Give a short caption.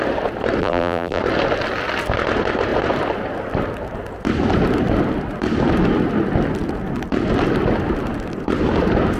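Fireworks display: aerial shells bursting one after another in quick succession, bangs and crackle overlapping.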